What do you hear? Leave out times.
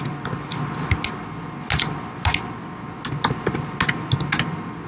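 Typing on a computer keyboard: irregular key clicks as a word is typed letter by letter, a couple of them louder than the rest.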